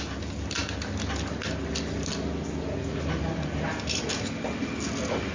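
Small, irregular clicks and scrapes of a screwdriver working the terminal screws of a plastic timer socket, with a wire end handled at the terminals, about half a dozen sharp ticks scattered through.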